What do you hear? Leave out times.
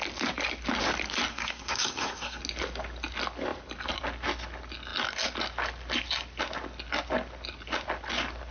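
Close-miked chewing of a big mouthful of lettuce wrap with raw butterfish sashimi.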